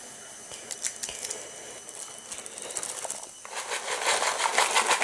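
Foil seasoning packet crinkling as it is handled and torn open, with scattered small ticks. A louder, busier rustle runs through the last two seconds and cuts off suddenly.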